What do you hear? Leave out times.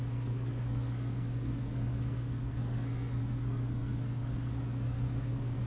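A steady low machine hum with a faint even hiss beneath it, unchanging throughout.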